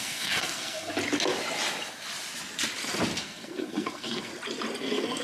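Gasoline pouring from a Husqvarna Combi can's no-spill nozzle into a chainsaw's fuel tank, with a few light knocks at first. It gurgles, thicker near the end as the tank fills up; the gurgling is the sign that the tank is getting full.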